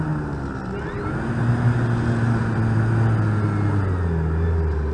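Motor and propeller of an RC Fw190 model plane in flight, heard from its onboard camera: a steady low drone with wind rush, swelling about one and a half seconds in and holding near one pitch.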